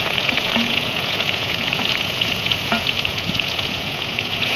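Hot oil sizzling and crackling in a steel kadai, with onion, dried-chilli, garlic and ginger pastes just added over whole spices. Many small pops ride on the hiss, which grows a little louder and steadier near the end.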